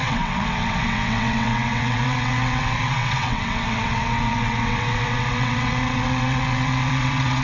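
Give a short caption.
Race car engine at full throttle heard from an onboard camera, its note climbing through the revs and dropping back sharply at each of several gear changes.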